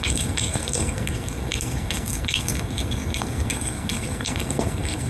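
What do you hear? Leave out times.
A domestic cat licking and chewing a sausage held in a hand: faint, irregular wet smacks and clicks of tongue and teeth.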